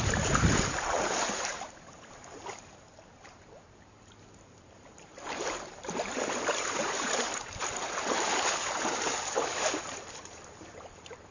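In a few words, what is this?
fish splashing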